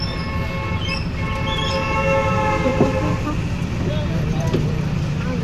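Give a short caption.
Steady low engine and road rumble from a slow-moving vehicle in street traffic.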